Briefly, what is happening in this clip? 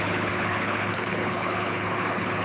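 New Holland M135 tractor's six-cylinder diesel engine running steadily under heavy load at about 1900 rpm, pulling a single-furrow plough 60–70 cm deep through the soil.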